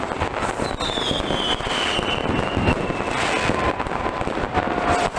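Many fireworks and firecrackers going off at once in a dense, continuous crackle of bangs. About a second in, a long falling whistle sounds over them, with a fainter, lower falling tone near the end.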